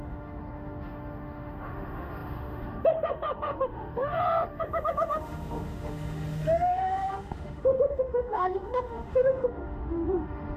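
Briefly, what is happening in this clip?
Swimming-pool sounds heard underwater.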